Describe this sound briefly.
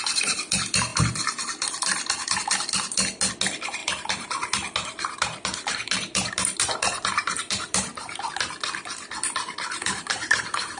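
Eggs being beaten with wooden chopsticks in a porcelain plate.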